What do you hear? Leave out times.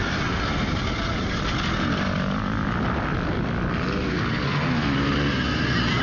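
Alta Redshift MXR electric motocross bike being ridden on a track: the electric motor whines, rising and falling in pitch with the throttle, under heavy wind and drivetrain noise on a helmet-mounted microphone.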